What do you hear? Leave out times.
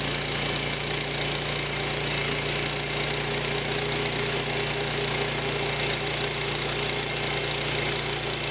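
Gasoline engine of a Woodland Mills portable bandsaw mill running steadily while its blade cuts lengthwise through a pine log.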